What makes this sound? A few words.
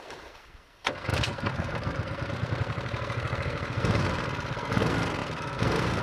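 boat motor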